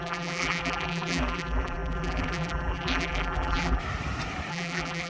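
Light street traffic: cars driving past, their engines and tyres a steady low rumble that swells for a couple of seconds around the middle.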